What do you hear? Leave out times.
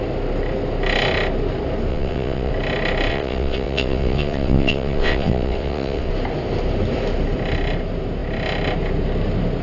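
Fishing reel being cranked to bring in a hooked fish, its gears and pawl clicking and whirring, over a steady low rumble.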